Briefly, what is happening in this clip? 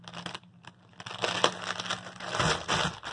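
Thin plastic bags of diamond painting drills crinkling and rustling as they are handled in the hands.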